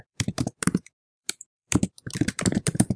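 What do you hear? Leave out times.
Typing on a computer keyboard: irregular runs of quick key clicks, with short pauses between words.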